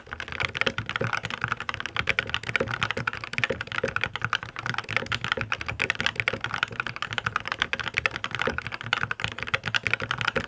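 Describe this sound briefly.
Fast, continuous typing on a mechanical keyboard: dense key clacks with no pauses.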